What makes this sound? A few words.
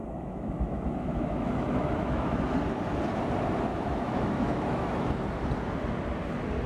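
passing train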